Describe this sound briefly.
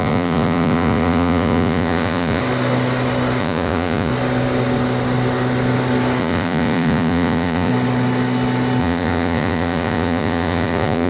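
Small boat's outboard motor running.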